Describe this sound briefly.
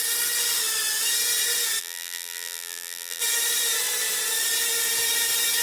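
Eachine E013 micro quadcopter in flight, its four tiny brushed motors and props making a steady high whine whose pitch wavers slightly as the throttle changes.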